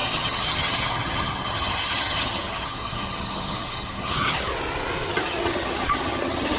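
Oxy-propane cutting torch hissing steadily as it cuts through steel, the hiss growing louder for about a second midway. A single sharp click near the end.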